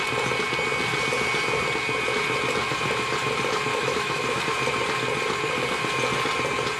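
KitchenAid Classic stand mixer running steadily, its beater creaming butter in the stainless steel bowl, with a steady motor whine over the churning.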